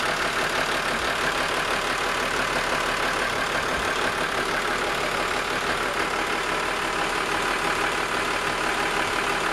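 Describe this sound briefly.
Yamaha FC-27 boat's inboard diesel engine idling steadily, heard close up in the open engine compartment.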